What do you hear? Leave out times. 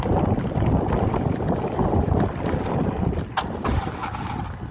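Mountain bike riding fast down a dirt forest trail: knobby tyres rumbling over the ground, the bike rattling over small bumps, and wind on the microphone.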